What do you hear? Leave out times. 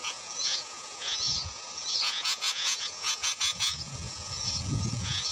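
Sooty-headed bulbul nestlings begging at the nest, a rapid run of short, high-pitched cheeps as the adult arrives to feed them.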